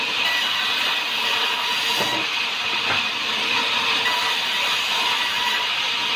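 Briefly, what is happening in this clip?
Sawmill band saw running steadily as it cuts sengon (light albizia) logs into boards: a continuous whine and hiss, with a few light knocks of timber being handled.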